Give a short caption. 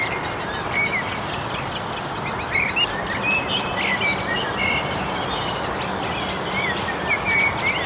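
Many birds chirping and calling, short quick calls in loose clusters, over a steady background hiss.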